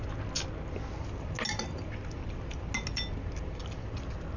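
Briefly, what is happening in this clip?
Close-miked eating: metal spoons clicking and scraping against young-coconut shells, with chewing and mouth sounds. About a dozen short, sharp clicks come scattered through.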